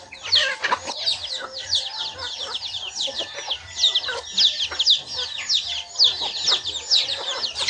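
Chicks peeping continuously: a rapid run of short, high, falling peeps, several a second, with a hen clucking low beneath them.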